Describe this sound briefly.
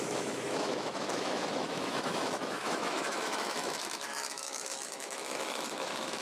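Classic racing sidecar outfits' engines at high revs as they pass on the straight.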